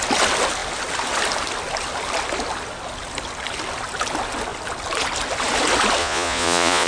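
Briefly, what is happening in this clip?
Aquarium aeration bubbling: air from sponge filters and an air line gurgling and breaking at the water surface in uneven swells, with a couple of sharper pops. A faint steady hum runs underneath.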